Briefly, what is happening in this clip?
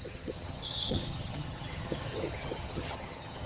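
A steady high-pitched insect chorus of crickets.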